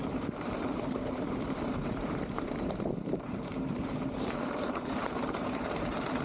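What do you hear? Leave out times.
Steady rush of wind over an action camera's microphone, with the rolling hum of mountain bike tyres, as the bike is ridden along at speed. A few short knocks from bumps come late on.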